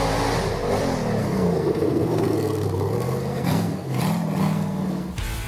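Engine of an extreme 4x4 trial buggy revving hard, its pitch rising and falling as it works up a muddy climb; the sound breaks off abruptly near the end.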